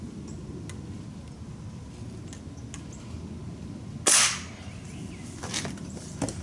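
A single shot from a Daisy 1101WS .177 break-barrel spring-piston air rifle about four seconds in: one sharp crack with a short ring. A few faint clicks follow.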